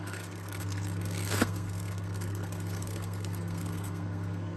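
Plastic film crinkling and crackling as individually wrapped cheese slices are peeled out of their wrappers, with one sharper crackle about one and a half seconds in. A steady low electrical hum runs underneath.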